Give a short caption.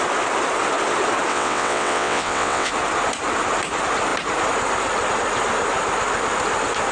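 Steady rushing noise like flowing water throughout.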